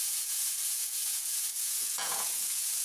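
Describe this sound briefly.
Egg fried rice sizzling in a frying pan, stirred and turned with a slotted spatula that scrapes and taps against the pan at irregular intervals over a steady hiss.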